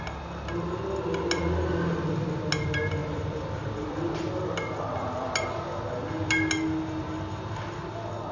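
A metal spoon stirring milk in a drinking glass, clinking against the glass about eight times at irregular intervals, each clink short and ringing.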